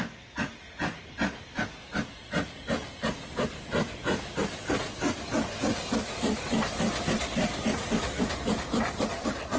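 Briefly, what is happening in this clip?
Narrow-gauge steam tank locomotive pulling away with a train of carriages.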